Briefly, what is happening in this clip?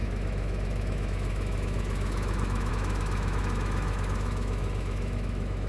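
Diesel engine of a Mercedes-Benz OH 1521 bus, turbocharged and intercooled, running steadily at idle with a deep rumble.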